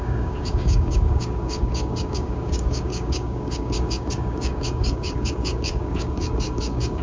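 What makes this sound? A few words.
pastel pencil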